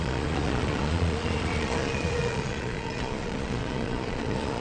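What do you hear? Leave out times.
Double-stack intermodal container cars of a freight train rolling past at close range: a steady rumble of steel wheels on rail with clattering over the rail joints. A steady high tone runs under it.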